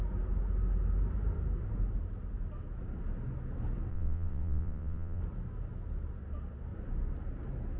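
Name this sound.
ferry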